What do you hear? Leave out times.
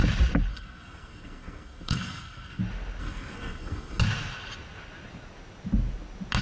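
Civil War reenactment field cannons firing one after another down a battery line.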